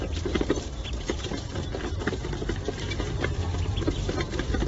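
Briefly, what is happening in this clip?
Ducklings' feet and bills pattering and tapping on an aluminium basin as they peck at grain, a steady run of small taps and scrapes.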